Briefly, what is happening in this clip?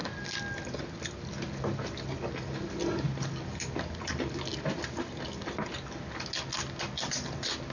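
Close-miked eating: chewing and crunching of fried chicken wings, with many small crisp clicks and wet mouth smacks. A steady low hum sits underneath.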